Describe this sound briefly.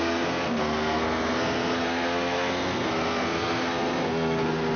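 Motorcycle engine at track speed, heard from on the bike.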